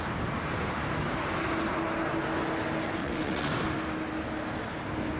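Distant Boeing 787-9 jet engines running on the runway: a steady rushing noise with a faint hum through the middle and a brief swell about three seconds in.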